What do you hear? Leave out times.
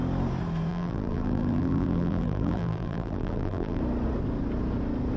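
ATV engine running under varying throttle while riding off-road.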